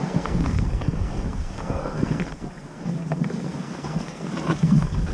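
Wind buffeting the microphone, with scattered scrapes and knocks of a scrambler's hands and boots on wet rock.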